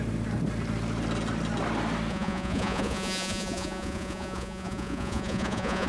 Rifles. Mentawai islands (West Sumatra. Indonesia)
The sea hitting the boat.
we must wait ... no waves